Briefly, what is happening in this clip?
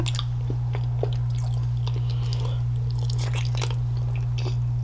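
Close-miked chewing and biting of a saucy seafood boil.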